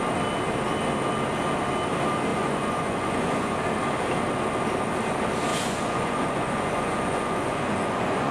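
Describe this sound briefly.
Breda 3000-series Metrorail car standing at the platform with its doors open, its onboard equipment running with a steady hum and a high, even whine.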